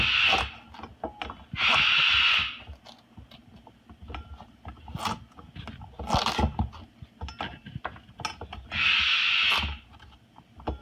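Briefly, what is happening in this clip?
Moluccan cockatoo's bill biting, crunching and scraping raw squash in a stainless steel bowl: irregular sharp clicks and crunches.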